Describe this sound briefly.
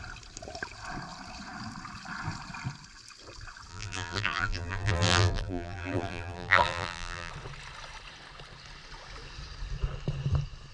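Water sloshing and gurgling around an action camera near the surface while snorkelling, with irregular splashes.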